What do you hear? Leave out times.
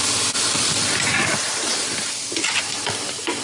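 Vegetables sizzling in a skillet, heard in several short back-to-back clips whose level jumps at each cut.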